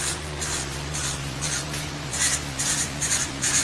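Black Sharpie permanent marker tip rubbing on paper in short, repeated strokes, about three a second, as small circles are drawn. A faint, steady low hum lies underneath.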